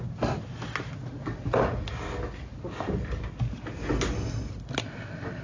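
A few light clicks and taps from handling things on a craft table, the sharpest about one and a half seconds in. Near the end comes a click as the cap of a VersaMark marker is pulled off.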